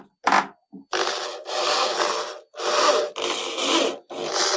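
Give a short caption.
Corded electric drill with a screwdriver bit driving screws through a 12-inch subwoofer's mounting flange into the speaker box, its motor whining in bursts.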